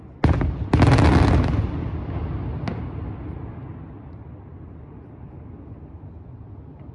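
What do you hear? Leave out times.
Daytime fireworks display.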